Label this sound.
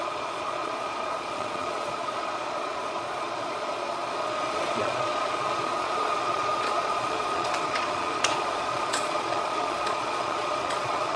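flight gear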